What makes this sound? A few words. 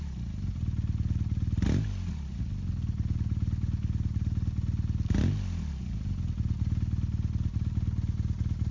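motorcycle engine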